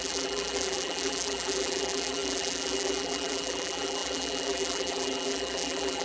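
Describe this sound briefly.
Maize grinding mill running steadily.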